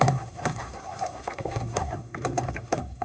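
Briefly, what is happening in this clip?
Tomato paste frying in melted butter, a wooden spatula scraping and stirring it around a frying pan over a light sizzle.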